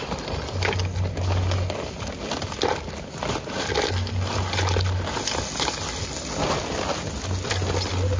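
Plastic bag crinkling and rustling as live crabs are shaken out of it into a steaming pot, with scattered clicks and knocks.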